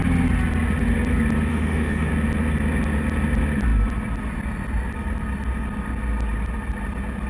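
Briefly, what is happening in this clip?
Motorcycle engine heard from the bike itself with heavy wind rumble on the microphone, revs rising and falling with gear changes.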